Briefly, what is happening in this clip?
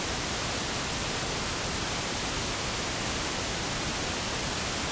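Loud, steady static hiss, even and unbroken, with no match sounds, voices or kicks standing out from it.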